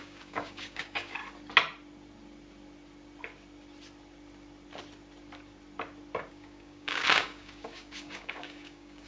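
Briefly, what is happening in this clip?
A deck of cards being shuffled by hand.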